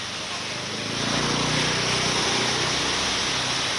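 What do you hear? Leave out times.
Outdoor street ambience: a steady wash of traffic noise.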